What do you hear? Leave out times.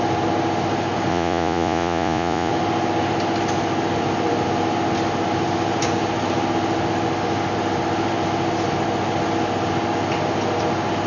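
Steady mechanical hum of a motor running at constant speed, with several fixed tones and no change in pitch or level. A few faint light clicks of hand tools on the engine mount bolts sound over it.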